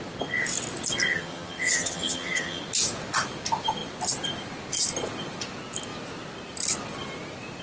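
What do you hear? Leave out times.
Ginger root being scraped and cut by hand with a small metal utensil.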